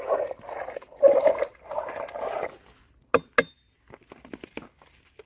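A dog barking roughly three times in the first three seconds, then two sharp metal clicks a quarter-second apart about 3.2 s in as a spoon is knocked and set down, followed by faint crackles from the wood fire.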